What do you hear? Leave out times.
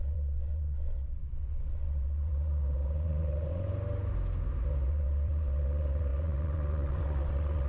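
Stock quad-tip exhaust of a 2021 Subaru WRX STI's turbocharged 2.5-litre boxer four, heard right at the tips while driving: a steady low rumble. Its pitch shifts a few times as the revs change, with road and wind hiss underneath.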